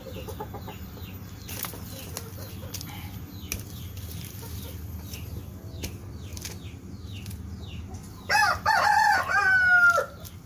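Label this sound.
rooster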